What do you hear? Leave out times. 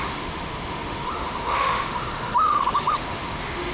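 Dove calling.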